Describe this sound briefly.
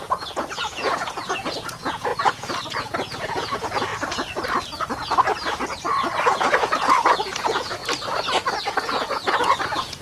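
A flock of chickens clucking busily as they crowd in to feed, with a couple of sharp knocks among the clucks.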